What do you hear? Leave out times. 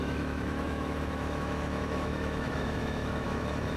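ATV engine running steadily while riding along a road.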